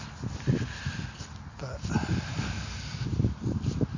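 Uneven low rumbling on a handheld phone's microphone during a slow barefoot walk on grass, with a faint, steady drone from a distant grass-cutting mower.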